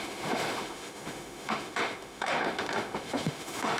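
Metal clicks and knocks of pliers working the central pivot pin out of a dirt bike's spring-loaded stock foot peg. Quiet at first, then a handful of short sharp knocks in the second half.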